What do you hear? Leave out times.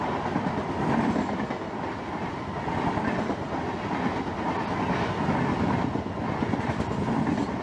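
A passenger train of red coaches running past on the adjacent track at close range.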